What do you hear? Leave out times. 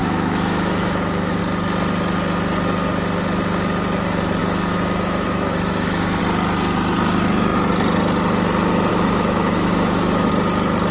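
Westinghouse iGen4500 inverter generator's gas engine idling smoothly in efficiency mode, holding a steady pitch.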